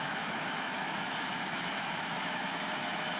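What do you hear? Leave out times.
John Deere S680 combine with a 635FD flex draper header running under load while direct-harvesting pinto beans: a steady drone of engine and threshing machinery with a thin steady whine.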